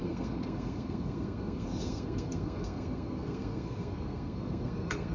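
A few sharp clicks from an Amazon parrot's beak working a piece of dried fruit, the clearest about four and a half seconds in, over a steady low background rumble.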